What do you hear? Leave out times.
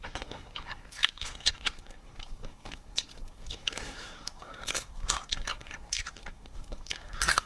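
Close-miked crunching and crackling of spicy crayfish shells being cracked apart and bitten, with chewing of the meat: a dense, irregular run of sharp snaps and crackles.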